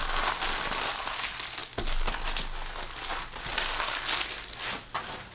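Crinkling and tearing of trading card pack wrappers as Panini basketball card packs are ripped open and handled, with a single sharp tap about one and a half seconds in.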